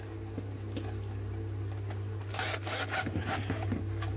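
Cordless drill-driver driving a screw into a plastic drill housing, a loud grinding burst of about a second starting about two and a half seconds in, after a few light handling clicks.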